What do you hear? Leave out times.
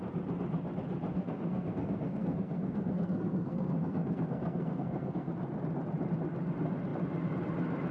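Steam locomotive hauling a passenger train out of a station, a loud, steady running sound that carries on without a break.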